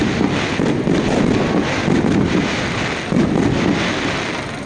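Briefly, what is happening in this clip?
Aerial fireworks going off in a dense, continuous barrage of bangs and quick crackling pops.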